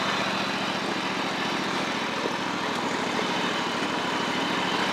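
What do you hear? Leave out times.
Early-2000s White Cub Cadet garden tractor's engine running steadily, its pitch slowly rising and falling as the freshly refilled Hydro-Gear hydrostatic transmission is worked to purge air from the oil.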